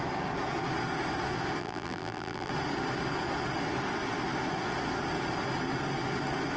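MAPP gas torch burning with a steady hiss while the cylinder block is heated until the soft solder runs.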